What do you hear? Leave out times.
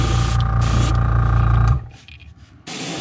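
Airbrush misting paint onto a crankbait with a steady hiss, over the steady hum of a small motor.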